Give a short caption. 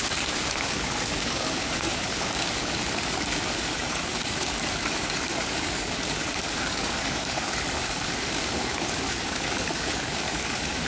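Water from fountain jets splashing into a stone basin, mixed with falling rain: a steady, even hiss of water.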